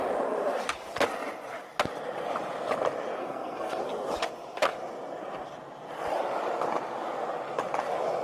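Skateboard wheels rolling across an old, cracked tennis-court surface, with several sharp clacks and knocks of the board, the loudest about one and four and a half seconds in.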